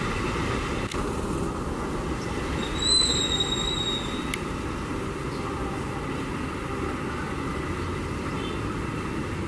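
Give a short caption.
Container freight train's loaded flat wagons rolling past on the rails: a steady noise of steel wheels on track.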